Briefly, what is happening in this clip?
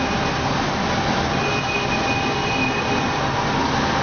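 Loud, steady industrial machinery noise with a constant mid-pitched whine.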